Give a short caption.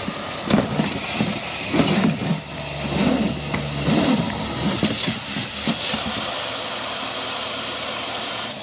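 Duct-cleaning hose working inside a heating duct through a floor register: a loud, steady rushing hiss of moving air.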